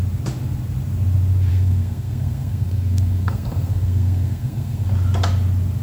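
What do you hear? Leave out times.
A steady low machine hum with a slow, uneven throb, over which come scattered light clicks and knocks of hands fitting an alternator onto a test bench's mounting bracket.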